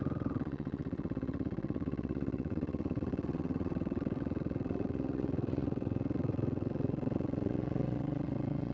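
KTM RC single-cylinder motorcycle engine running steadily while the bike rides along.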